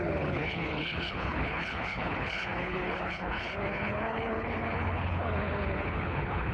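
Road traffic: cars passing close by, a steady rush of tyre and engine noise.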